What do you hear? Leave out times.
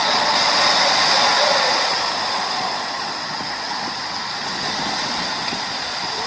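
Water rushing under a raft as it slides down an enclosed tube waterslide.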